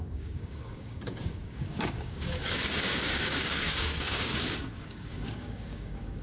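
Plastic bag rustling and crinkling in a gloved hand for about two seconds as rubbish is sorted through, after a single sharp click about one and a half seconds in. Quieter shuffling of clothes and shoes comes before and after.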